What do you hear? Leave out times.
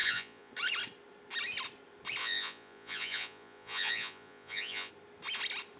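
Hand tap (M3 spiral-flute tap in a T-handle tap wrench) cutting threads into thin acrylic.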